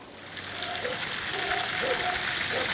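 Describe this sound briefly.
A few faint clicks.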